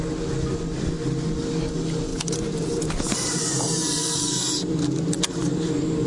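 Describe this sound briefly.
A small boat's outboard motor running steadily at one pitch.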